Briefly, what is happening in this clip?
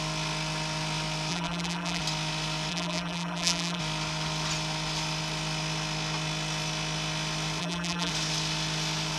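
Eggs and vegetables sizzling in a cast iron skillet over a steady low hum.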